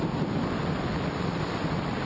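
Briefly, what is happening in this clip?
Steady, loud rush of airflow buffeting the microphone of a hang glider in flight.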